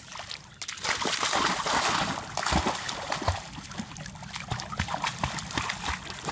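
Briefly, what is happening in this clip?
A puppy splashing into a pond and paddling through the water.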